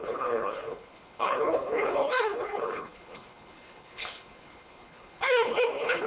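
Dogs play-wrestling, with one dog vocalising in three bouts of warbling whines and yips, the longest about a second and a half, with short pauses between.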